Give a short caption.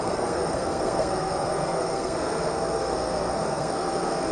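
1.5 kW microwave air-plasma torch running at full power with 12 litres per minute of air: a steady rushing noise with a few constant high whines over it.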